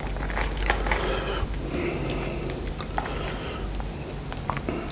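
Wooden chopsticks picking up a breaded chicken nugget from a wooden board, giving a few faint clicks and taps, with soft breaths close to the microphone.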